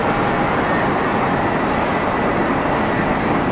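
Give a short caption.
Airliner's twin turbofan engines running at low thrust as it taxis on the runway: a steady rushing noise with a faint whine. Wind rumbles on the microphone throughout.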